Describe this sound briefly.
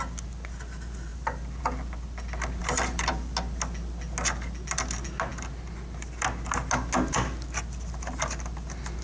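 A hand screwdriver driving a screw into a solar panel's plastic mounting bracket on a metal tower frame. It makes a series of small clicks and taps.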